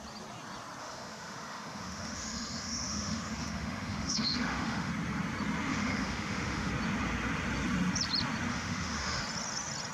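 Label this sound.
bird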